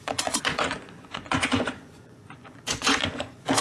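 Computer keyboard typing: three short runs of keystrokes, with a quiet pause of about a second between the second and third.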